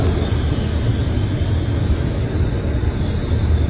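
ThyssenKrupp scenic traction elevator car travelling in its hoistway, heard from inside the glass car: a steady low rumble with a faint high whine over it.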